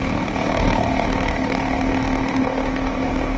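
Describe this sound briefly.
Handheld percussion massage gun running: a steady motor hum with a rapid pulsing as its head hammers against a dog's body.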